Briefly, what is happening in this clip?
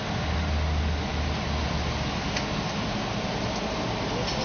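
JR Hokkaido KiHa 183 series diesel railcar running along the line, heard from the passenger area just behind the cab: a steady rumble of diesel engine and wheels on rail.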